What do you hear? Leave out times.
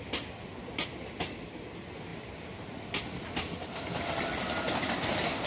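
Indian Railways passenger coaches rolling past, their wheels clacking sharply in pairs over rail joints.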